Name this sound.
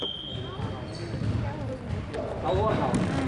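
signal blast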